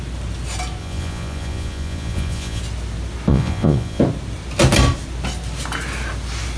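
Three light knocks, then a louder clatter about four and a half seconds in, from a metal drywall knife being handled against the wall over fibreglass mesh tape.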